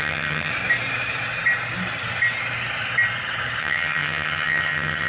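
Model freight train cars rolling past on the layout track, their wheels giving short metallic clicks in pairs about every three-quarters of a second over a steady rolling hiss.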